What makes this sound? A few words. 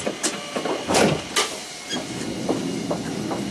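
fare box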